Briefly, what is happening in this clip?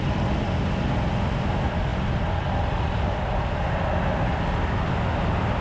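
Harley-Davidson Sportster SuperLow 883's air-cooled V-twin running through its stock exhaust while the bike is ridden. It holds a steady pace, with no sharp revs or shifts standing out.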